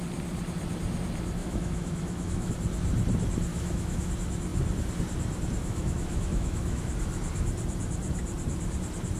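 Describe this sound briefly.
Yamaha 115 outboard motor running at low speed, pushing the boat.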